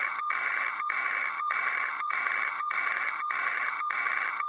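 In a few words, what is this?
buzzing tone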